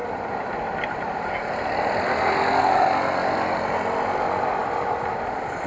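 Motorcycle riding noise: engine and wind rush blending into a steady din that swells a little about halfway through and then eases.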